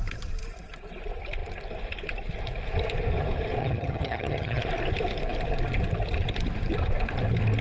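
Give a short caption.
Muffled underwater water noise picked up by a submerged camera.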